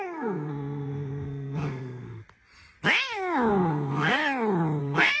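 Brown tabby cat caterwauling in a way that sounds like a car accelerating. A low, steady drone swings up in pitch and falls back down once near the start and three more times in the second half, with a short break about two and a half seconds in.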